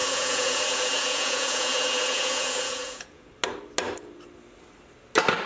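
CNC milling machine running with a steady hiss, cutting off about three seconds in. Then come a few short scrapes and taps of a wooden stick against the freshly machined metal part.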